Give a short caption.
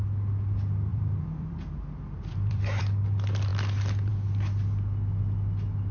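Clicks and taps from a Dell laptop's touchpad and keyboard: scattered single clicks.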